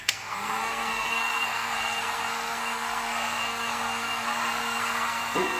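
Electric heat gun switched on with a click, its fan spinning up within about half a second and then blowing steadily. It is used to heat and soften vinyl wrap film.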